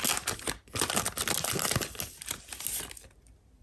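Foil wrapper of a baseball card pack crinkling and tearing as it is pulled open, a dense run of crackles that stops about three seconds in.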